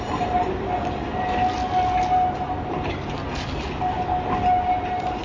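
Diesel locomotive engines of the Alishan Forest Railway running, DL47 and DL48. The sound is a steady low rumble with a whine that drops out now and then and returns.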